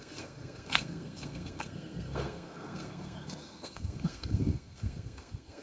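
Asian palm civet snuffling and nosing at the ground close by: a low, rumbling, noisy sound with a few soft clicks.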